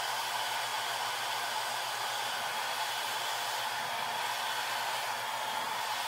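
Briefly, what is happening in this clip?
A 2400-watt Liz Extreme hand-held hair dryer running steadily, a constant rushing hiss of air with a faint hum, blowing onto wet hair as it is brushed out with a round brush.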